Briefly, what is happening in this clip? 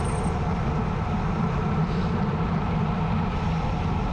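Steady loud rush of wind on the camera microphone during a fast bicycle descent.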